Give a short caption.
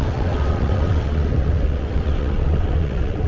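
Steady low rumble of city street traffic.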